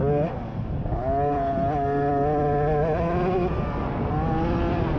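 A 50cc youth dirt bike engine revs hard as the bike picks up speed. The pitch climbs just after the start, drops about half a second in, climbs and holds, then dips and rises again near the end.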